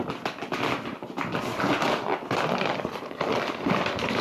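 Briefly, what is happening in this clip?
Christmas wrapping paper crackling and rustling in irregular crackles as a wrapped present is handled.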